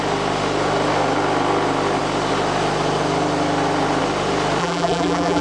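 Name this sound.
bench grinder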